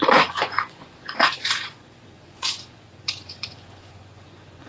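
Loose sequins shaken from a plastic pouch and scattered over paper. A loud rustling rattle comes just after the start, then a few shorter, fainter bursts.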